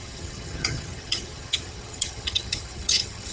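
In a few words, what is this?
toy car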